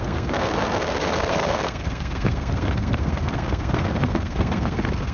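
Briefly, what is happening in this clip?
Helicopter flying with its doors off: a steady rotor and engine drone mixed with wind.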